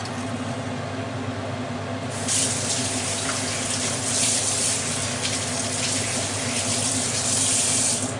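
Thin pork loin fillets sizzling in hot oil in a frying pan, the sizzle growing stronger about two seconds in. A steady low hum runs underneath.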